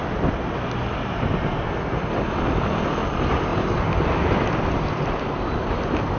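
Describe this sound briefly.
City traffic of cars and motorcycles, heard with a steady rush of wind and road noise from a moving e-bike; it grows louder as the bike picks up speed.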